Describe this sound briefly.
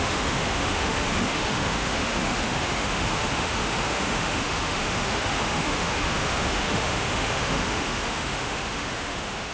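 Steady rush of flowing and falling water. A forest stream runs over rocks.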